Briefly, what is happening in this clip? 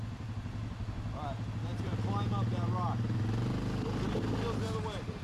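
ATV engines running, a steady low drone that shifts a little in pitch now and then as the machines move.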